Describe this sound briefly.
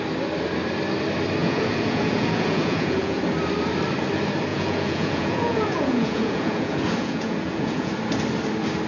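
Scania K280UB bus's 9.3-litre five-cylinder diesel heard from inside the cabin: idling with a steady hum.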